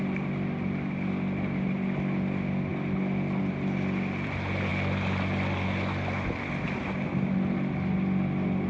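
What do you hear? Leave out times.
Outboard motor of a small aluminium boat running steadily at speed, a constant drone, with water rushing past the hull.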